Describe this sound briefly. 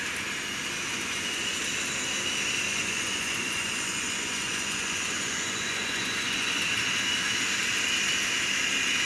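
N scale model train running steadily: the ESU LokSound DCC sound decoder in Kato EMD SDP40F diesel locomotives plays diesel engine sound through a tiny speaker, over the rolling of the passenger cars on the track.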